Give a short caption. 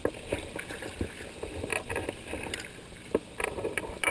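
Paddling an inflatable kayak: the paddle dipping and splashing.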